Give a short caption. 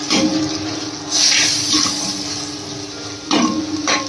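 A perforated steel slotted spoon stirs spices and onions around a stainless steel kadhai, scraping and knocking against the pan several times, over a soft steady sizzle of frying in oil.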